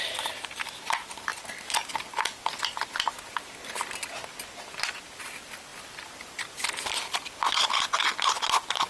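Small metal and plastic parts of a disassembled Commodore electric fuel pump clicking and knocking as they are handled and fitted back together, with a denser run of clicks toward the end.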